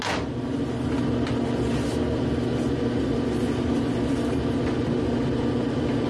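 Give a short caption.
A steady low hum under a few short knocks and clacks as kitchen items, a food processor and a bowl, are handled and set down on a gas stovetop.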